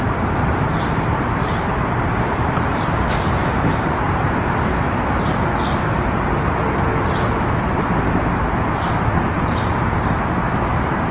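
Steady background noise with faint high chirps scattered through it, and two small clicks about a second before the end.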